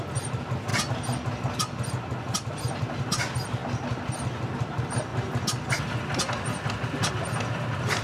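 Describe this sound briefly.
Old stationary engines running steadily.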